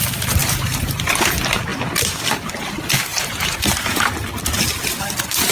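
Leaves and branches rustling as a person pushes through dense brush, with irregular sharp snaps and cracks of twigs.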